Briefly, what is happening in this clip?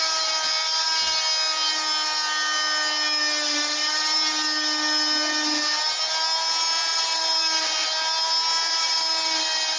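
Oscillating cast saw running with a steady high whine as it cuts through a cast.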